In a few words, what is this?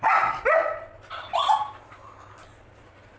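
dog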